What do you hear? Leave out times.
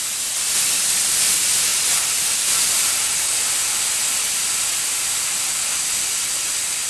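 High-pressure air hissing out of a Hatsan Gladius PCP air cylinder through a screwed-on degassing tool as the cylinder is emptied.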